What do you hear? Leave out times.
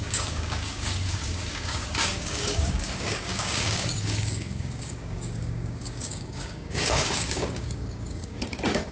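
Stacked glass bangles clinking and jingling against one another as they are handled.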